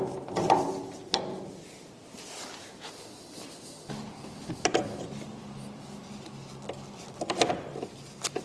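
Metal claw couplings on a rubber air hose being fitted and twisted onto an air dryer and a compressor's outlet valve: a few short metallic clanks and rattles, some briefly ringing.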